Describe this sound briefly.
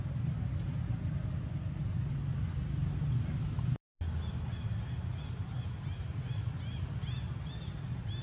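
A steady low outdoor rumble.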